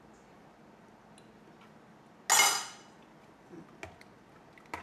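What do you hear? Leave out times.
Metal spoons clinking and scraping against a bowl while stirring a salad.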